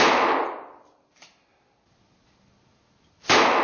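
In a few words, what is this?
handgun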